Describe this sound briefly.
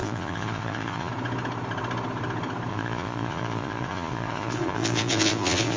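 Homemade chicken plucker running steadily, its motor humming while the spinning roller beats against a chicken held to it, with irregular slapping as the feathers are stripped.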